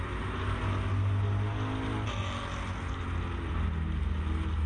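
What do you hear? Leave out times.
Street stock Camaro race car's engine at racing pace, heard from inside the car.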